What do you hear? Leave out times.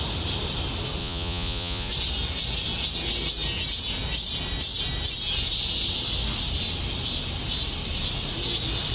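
Cicada singing.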